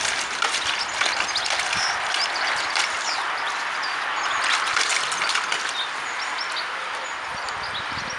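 English Mastiff puppy at a plastic water basin, drinking and stepping into the water. The result is irregular splashes, clicks and knocks over a steady outdoor hiss.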